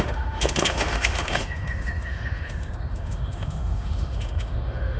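A red squirrel rummaging inside a fabric backpack: a dense run of rustling, scratching and crackling that stops about one and a half seconds in, followed by a faint, thin high tone lasting about a second.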